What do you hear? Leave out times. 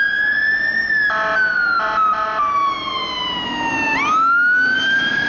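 London Fire Brigade Mercedes-Benz Atego fire engine siren on a slow wail, each cycle rising quickly.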